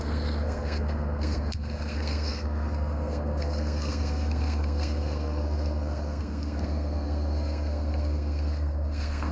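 A steady low mechanical hum, like an engine running, with a single sharp click about one and a half seconds in.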